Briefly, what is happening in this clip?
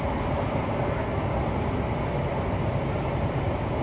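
Metro train (Thomson-East Coast Line set CT251) running at speed through a tunnel, heard from inside the car: a steady, even noise of wheels on rail and the train's running gear, with a faint steady hum mixed in.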